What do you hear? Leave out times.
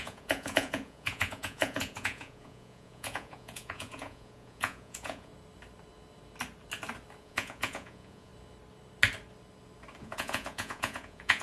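Typing on a Razer BlackWidow Ultimate mechanical keyboard.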